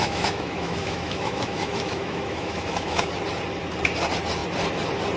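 Kitchen knife slicing through crisp-coated fried chicken fillets on a plastic cutting board: a few soft crunches and taps, spaced apart, over a steady background hiss.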